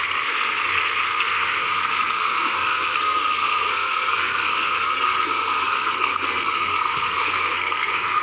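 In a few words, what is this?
truck engine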